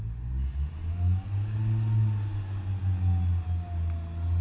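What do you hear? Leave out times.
Class 142 Pacer diesel multiple unit pulling away from a station.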